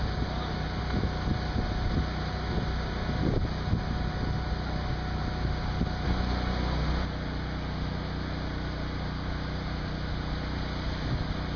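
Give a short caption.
Tracked underwater cleaning robot's motors running with a steady low hum as it crawls out of the shallows onto the sand.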